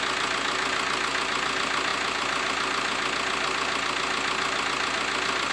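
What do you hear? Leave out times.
VW T5 Transporter's 1.9 TDI four-cylinder diesel idling steadily, heard close up with the bonnet open. It runs with a light tapping, which the mechanic puts down to the hydraulic lifters still filling with oil after the cylinder head refit.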